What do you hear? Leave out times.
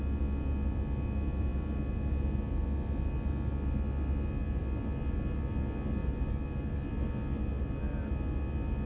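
Steady cabin noise of a jet airliner in flight, heard from a seat beside the wing: a deep rumble from the turbofan engines and airflow, with several steady whining tones above it.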